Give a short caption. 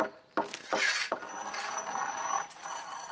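Repeated scraping strokes of hand tools, a long-handled scraper and a push broom, on a concrete patio as dirt is cleared from the joints.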